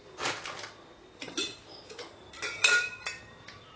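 Steel kitchen utensils clinking and clattering a few times. The loudest clink, about three seconds in, rings briefly.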